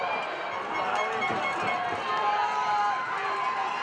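Spectators at an ice hockey game shouting and cheering, many voices at once.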